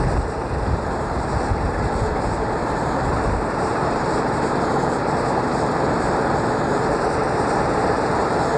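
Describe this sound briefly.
Passenger train carriage running on the rails, heard from the coach: a steady rushing rumble of wheels and track.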